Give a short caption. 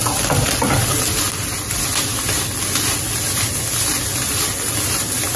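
Egg fried rice sizzling in a nonstick pan as it is tossed and stirred with a wooden spatula, with scattered scrapes and knocks of the spatula against the pan.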